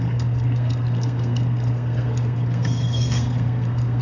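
A cat eating wet food from a metal bowl: soft, irregular chewing and licking clicks over a steady low hum.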